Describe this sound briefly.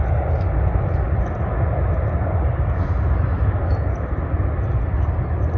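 Jet airliner climbing out after takeoff: a steady, deep engine rumble that holds an even level throughout.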